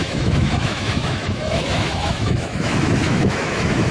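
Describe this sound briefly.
Strong dust-storm wind gusting and buffeting the microphone, a dense rushing noise that surges with each gust.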